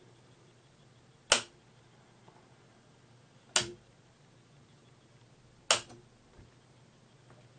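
A classic wall push-button light switch pressed three times, each press a sharp mechanical click, about two seconds apart.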